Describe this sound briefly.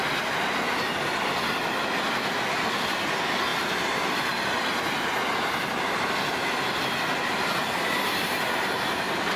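Pacific National grain train passing.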